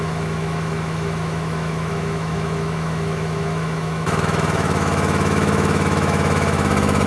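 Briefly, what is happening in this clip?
Small engine of a micro excavator running steadily while its hydraulic boom is worked to lift a heavy milling machine.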